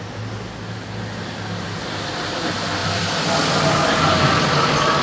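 Street traffic: a motor vehicle passes, growing louder to a peak about three and a half seconds in and then fading away.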